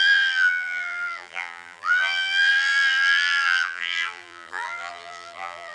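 Cat yowling aggressively: two long drawn-out calls of about two seconds each, then shorter ones, with another starting near the end.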